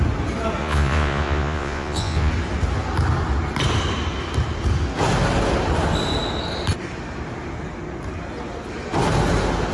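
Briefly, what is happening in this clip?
A basketball dribbled on a hardwood gym floor during one-on-one play: a run of sharp bounces, with short high squeaks from sneakers.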